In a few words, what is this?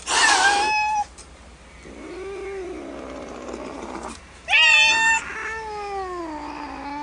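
kitten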